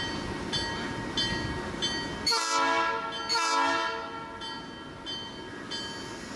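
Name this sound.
train horn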